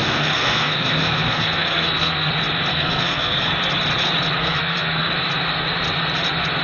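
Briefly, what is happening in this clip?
Gptoys Aviax F2C quadcopter's electric motors and propellers running steadily in flight, heard through the drone's own onboard camera microphone.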